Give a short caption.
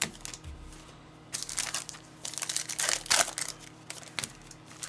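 Plastic trading-card pack wrappers crinkling and tearing as packs of football cards are ripped open, in irregular rustling bursts, over a faint steady hum.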